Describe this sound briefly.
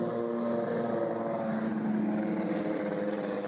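Historic Formula One car's engine running at low, fairly steady revs as it drives down the pit lane, the pitch shifting only slightly.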